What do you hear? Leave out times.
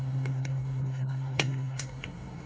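A small pump bottle of liquid foundation being shaken and handled.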